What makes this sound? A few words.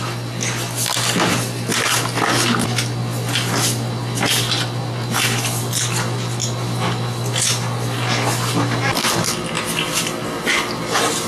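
handling noise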